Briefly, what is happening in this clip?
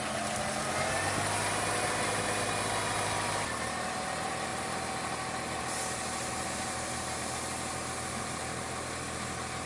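Farm tractor's diesel engine running steadily under load, driving a rotary tiller and a screw-type flat-ridge former through soil.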